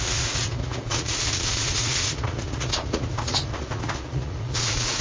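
Stick welding arc from an E6011 rod crackling and hissing in several short runs, each broken off by a brief pause. A steady low hum runs underneath.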